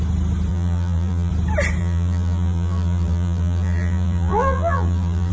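Car engine idling with a steady low hum, heard from inside the car. About one and a half seconds in there is a brief sharp squeak, and near the end a short husky whine that rises and falls.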